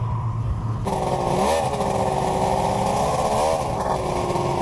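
Snowmobile engine running: a low idling rumble, then from about a second in a steady, high-pitched running note that dips in pitch briefly twice.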